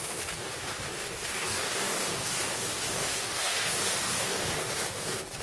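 Wind buffeting the microphone over the steady wash of small waves on a beach.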